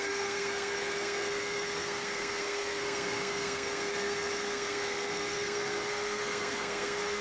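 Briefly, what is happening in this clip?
Kawasaki sportbike's inline-four engine held at high revs at top speed, its pitch climbing slowly.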